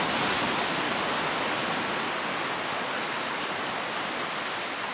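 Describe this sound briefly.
Sea waves.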